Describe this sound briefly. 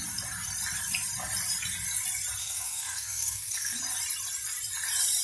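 Shrimp sizzling in hot oil in a nonstick frying pan, a steady hiss, while a plastic slotted spoon stirs and turns them.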